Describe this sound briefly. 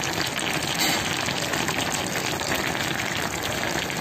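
Food sizzling in a clay tajine: a dense, steady hiss with scattered pops.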